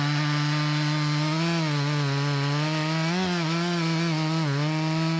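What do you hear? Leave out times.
Stihl chainsaw cutting into the base of a rain tree trunk at full throttle, its pitch wavering slightly under load.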